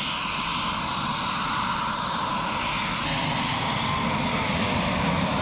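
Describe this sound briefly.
Eurofighter Typhoon's twin jet engines.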